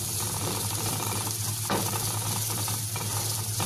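Chopped onions and green chillies frying in oil in a nonstick pan, sizzling steadily while a wooden spatula stirs and scrapes them. One sharp knock about two seconds in.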